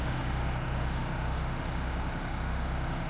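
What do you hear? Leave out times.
New Holland Al-Ghazi tractor's diesel engine running hard under load as it drags a cultivator through the soil, front wheels lifted.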